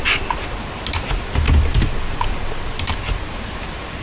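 Computer keyboard keys being pressed: a handful of irregular keystrokes, arrow keys among them, while values are entered in software.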